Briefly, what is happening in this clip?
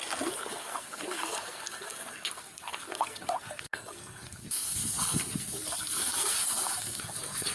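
Water sloshing and splashing as a person wades through knee-deep paddy water and works his hands in it.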